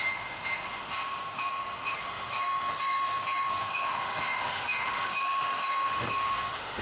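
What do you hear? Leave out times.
Three-rail O-gauge model freight train running past on tubular track.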